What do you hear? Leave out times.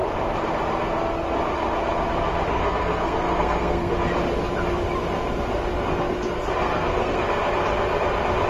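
Tobu 10030 series electric train running, heard on board, with a steady rumble of wheels on rail. The motor and gear hum rises slowly in pitch as the train gathers speed, with a couple of sharp clicks from the track.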